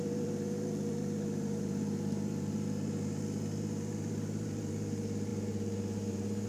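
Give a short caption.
Bombardier MPV-20 compact tractor's three-cylinder diesel engine running as the tractor drives.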